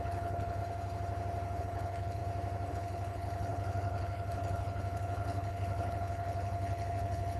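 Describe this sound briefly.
Inboard diesel engine of a wooden abra water taxi running steadily under way: a constant low drone with a steady mid-pitched hum above it.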